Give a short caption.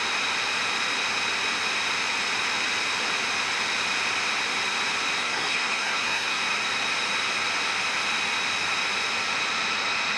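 Jet turbine running steadily: a high-pitched whine of several steady tones over a constant rush.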